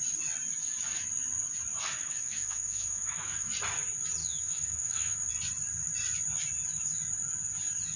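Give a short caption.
A steady, high-pitched insect drone.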